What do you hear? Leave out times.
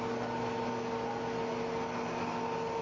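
Puffed corn snack production machinery running steadily: a loud, even motor noise with a steady hum and a whine above it.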